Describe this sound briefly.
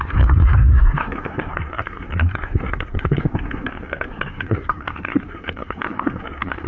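Underwater sound picked up by a camera held below the surface while snorkeling over a reef: muffled low rumbling surges of water moving against the housing, with many faint crackling clicks throughout.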